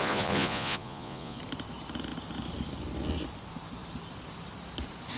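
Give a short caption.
Footsteps through undergrowth and a loaded rucksack being swung down onto the ground.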